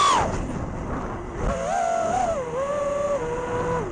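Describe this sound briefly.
Four brushless motors (2306, 2750 kV, on 4S) of an FPV racing quadcopter whining, heard from its onboard camera.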